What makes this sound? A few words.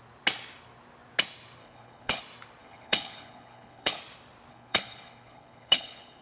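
hammer blows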